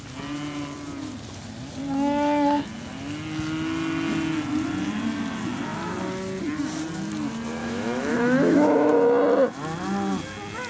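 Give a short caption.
A herd of Holstein-Friesian dairy cows mooing, many calls overlapping one another, from cows just turned out onto pasture.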